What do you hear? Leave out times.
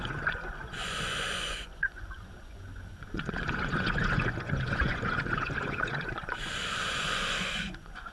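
Scuba diver breathing through a regulator underwater.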